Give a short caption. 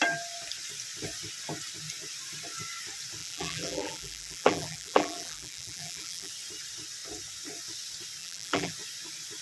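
Sliced onions frying in hot oil with a steady sizzle while a wooden spoon stirs them, giving irregular knocks and scrapes against the pan. The onions are being stirred continuously so they brown evenly without burning.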